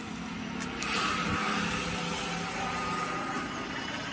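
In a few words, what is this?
vehicle engine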